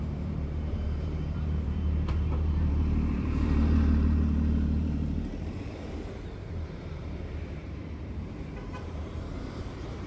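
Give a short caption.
City transit bus engines on a downtown street.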